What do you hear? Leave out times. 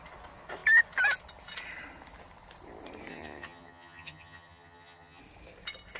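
Young white baekgu puppies giving faint, scattered whimpers and squeaks.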